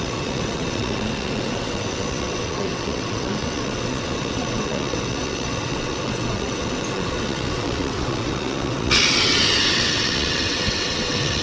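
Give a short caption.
ScotRail Class 334 electric multiple unit humming steadily at the platform.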